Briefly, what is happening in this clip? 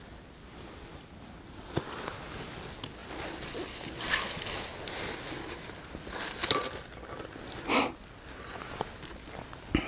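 Handling noise of stones on gravelly, grassy ground: rustling.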